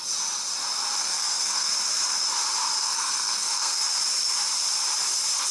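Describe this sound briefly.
A single click.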